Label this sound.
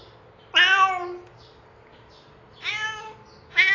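cat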